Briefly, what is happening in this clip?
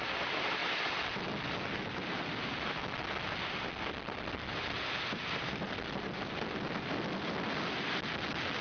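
Fireworks bursting in a dense, continuous barrage, so many at once that they merge into one unbroken noise with no single bang standing out.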